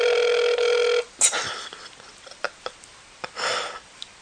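Ringback tone of an outgoing call heard through an iPhone's speakerphone: one steady ring that stops about a second in, followed by a few faint clicks and soft noises while the line waits to be answered.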